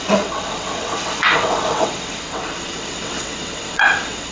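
Metal canning-jar lids popping as they seal on the cooling jars: two sharp, short metallic pings about two and a half seconds apart, with a fainter tap near the start. Each pop is the lid being pulled down by the vacuum, the sign that the jar has sealed.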